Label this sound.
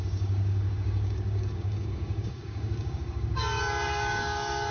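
diesel locomotive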